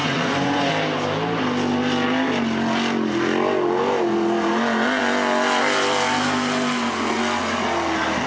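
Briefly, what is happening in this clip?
Limited sprint car's V8 engine running at racing speed around a dirt oval. Its pitch sags and climbs again several times with the throttle, easing into the turns and opening up down the straights.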